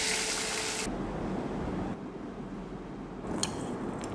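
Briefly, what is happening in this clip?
A string of short kitchen sounds cut one after another.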